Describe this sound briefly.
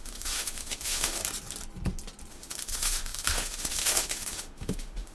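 Foil trading-card pack wrappers crinkling as packs are torn open and handled, in a run of rustling bursts with a few sharp clicks.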